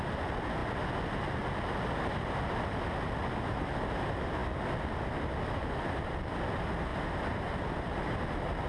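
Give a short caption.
Loud, steady rush of wind over the microphone of a camera mounted on the roof of a car lapping a race track at speed, with engine and tyre noise blended underneath.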